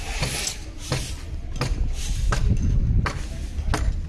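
Sharp knocks at a steady pace, about three every two seconds, like hammering on a construction site. Between them comes the scratchy hiss of a stiff broom sweeping sandy ground.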